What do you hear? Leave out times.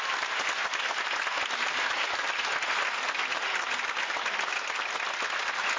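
A congregation applauding: dense, steady clapping from many hands.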